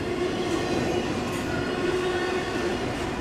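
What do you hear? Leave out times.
Double-stack intermodal container cars of a freight train rolling past at speed: a steady, loud noise of steel wheels on rail, with a steady tone running underneath.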